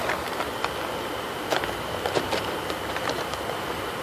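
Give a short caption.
Light handling noise from packs of crayons and art supplies being moved around inside a cardboard box: scattered small clicks and rustles over a steady background hiss with a faint high hum.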